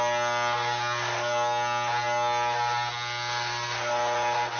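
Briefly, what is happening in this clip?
Corded electric hair clippers buzzing steadily as they cut through short hair on a head.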